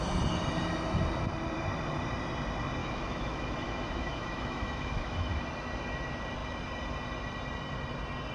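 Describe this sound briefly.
A passenger train rolling slowly past: the rebuilt EU07A electric locomotive and its InterCity coaches. Wheels click repeatedly over rail joints and points, with high-pitched squealing from the wheels.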